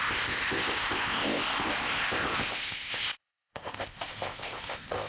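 Food sizzling in a frying pan while a spatula stirs and scrapes the oncom and leunca mixture, as the little water added cooks off. There is a brief dropout a bit past the middle. After it the sizzle is fainter and the quick scraping strokes of the spatula against the pan stand out.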